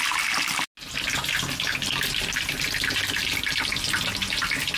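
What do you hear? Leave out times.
Whole chicken deep-frying in hot oil: a steady sizzle with fine crackling from the bubbling oil.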